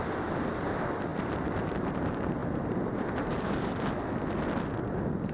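Steady rush of airflow over the microphone of a camera mounted on the nose of an unpowered Alula Evo discus-launch glider in flight. It is an even, deep wind noise with no motor sound.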